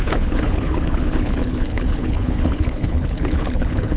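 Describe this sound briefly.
Wind buffeting the microphone and a mountain bike's tyres rumbling over the trail while riding, with a steady low hum and scattered clicks and knocks.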